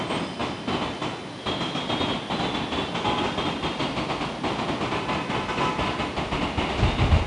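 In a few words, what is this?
room ambience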